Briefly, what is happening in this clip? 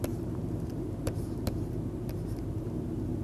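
Stylus tapping and clicking irregularly on a tablet screen while handwriting, over a steady low hum.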